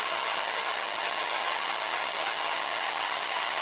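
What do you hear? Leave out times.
Film projector running.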